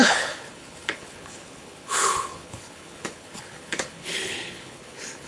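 A man breathing hard after straining with a tool: a short voiced sigh, then several heavy exhales, with a few faint clicks between them. He is out of breath from the effort.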